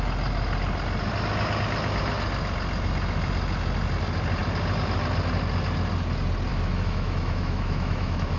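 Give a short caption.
Diesel engine of a Nexus super-C motorhome on an International truck chassis running steadily as the motorhome creeps forward and turns.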